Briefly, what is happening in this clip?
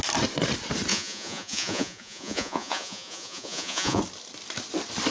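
Cardboard and plastic packaging being handled and pulled at to free its contents.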